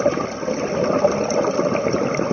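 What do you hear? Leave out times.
Scuba diver breathing through a regulator underwater.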